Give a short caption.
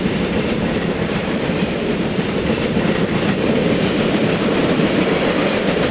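HO scale model freight cars rolling past on the track, a steady rapid clatter of wheels clicking over the rail joints.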